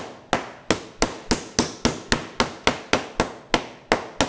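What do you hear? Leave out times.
Square metal meat tenderizer mallet pounding pork cutlets flat through plastic wrap on a cutting board.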